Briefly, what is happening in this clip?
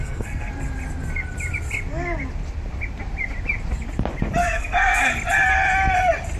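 Yard poultry.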